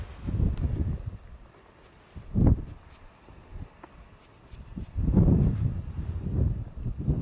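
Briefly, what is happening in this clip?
Wind gusting against the microphone in irregular low rumbles, with faint high clicking in short runs between the gusts.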